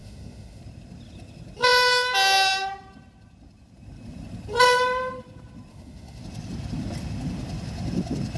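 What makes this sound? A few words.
diesel locomotive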